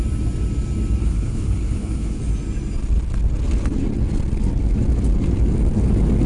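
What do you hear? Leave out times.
Jet airliner landing, heard from the cabin.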